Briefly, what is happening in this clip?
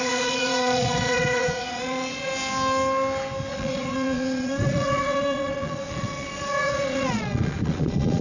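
Brushless electric motor and propeller of a small RC delta-wing plane running under throttle.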